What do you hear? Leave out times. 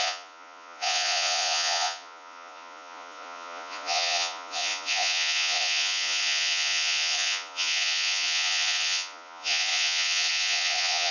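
Bench grinder running with a metal seat-hinge part pressed against its grinding stone, grinding the broken-out edges flush: a loud, hissing grind over the motor's steady hum.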